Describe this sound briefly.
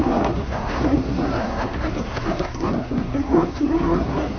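Ten-day-old Weimaraner puppies whimpering and squeaking, many short wavering calls overlapping one another.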